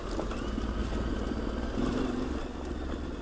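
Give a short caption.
Yamaha Ténéré 700's 689 cc parallel-twin engine running steadily as the bike is ridden, with scattered sharp clicks and knocks.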